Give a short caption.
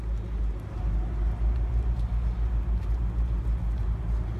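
Ford Mustang GT's 5.0-litre V8 idling with a steady low rumble.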